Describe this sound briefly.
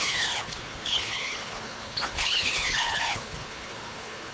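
White stork chicks calling from the nest: high, thin calls that slide down in pitch, coming in clusters of several with pauses between.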